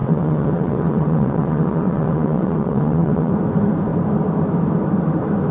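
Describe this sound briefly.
Steady road noise of a car driving at speed, heard from inside the cabin: engine and tyre rumble at an even level.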